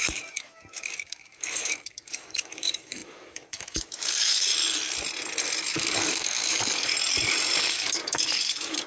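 Metal via ferrata carabiners clicking and scraping on the steel safety cable as they are moved past an anchor, in scattered sharp clicks. From about three and a half seconds in, rustling and scuffing of footsteps over rock and dry grass join them.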